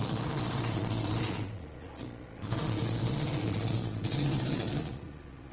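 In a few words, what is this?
chipping hammer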